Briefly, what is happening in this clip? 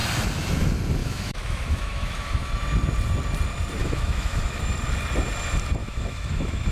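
Fire truck engine running as the truck drives across the field, over a gusty low rumble.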